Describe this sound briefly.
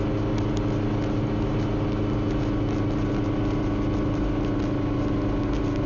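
Schweizer 300 (Hughes 269) helicopter's four-cylinder Lycoming piston engine and rotor running steadily at operating rpm, a constant drone that holds one pitch without any change in power.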